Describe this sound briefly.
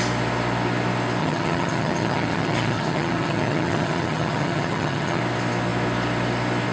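Aquarium equipment running steadily: an even electrical hum under a water-pump hiss.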